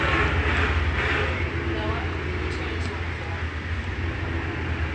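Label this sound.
race car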